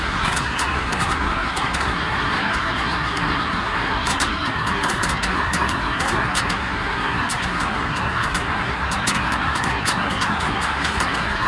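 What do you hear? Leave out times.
Light rain falling steadily, a continuous wash with scattered drops ticking sharply close by, over the low hum of distant traffic.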